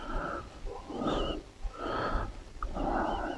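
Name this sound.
breathing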